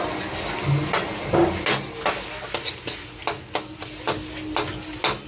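Metal spatula scraping and clinking against a wok while stir-frying shredded chicken, irregular strokes about two a second over a faint sizzle.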